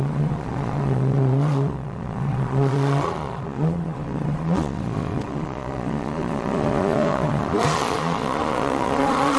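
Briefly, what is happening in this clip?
Lamborghini Gallardo LP560-4's V10 with an Armytrix aftermarket exhaust, heard from inside the cabin while driving.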